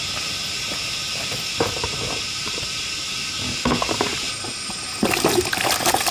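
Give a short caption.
Insects chirping steadily in the forest.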